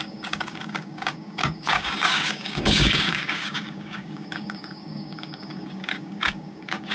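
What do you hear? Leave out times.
Scissors snipping around stickers on a plastic decal sheet, with the sheet crinkling as it is handled: an irregular scatter of short snips and rustles.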